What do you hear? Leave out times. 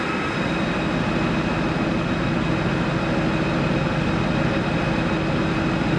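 Fire truck engines running steadily at idle.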